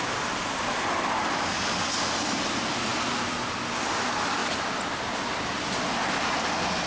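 Steady road traffic noise from a street, with passing vehicles swelling louder about half a second in and again near the end.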